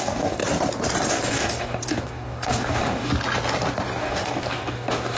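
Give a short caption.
A cardboard trading-card box being handled and opened by hand: scattered light taps, clicks and rustles of cardboard and foil-wrapped packs.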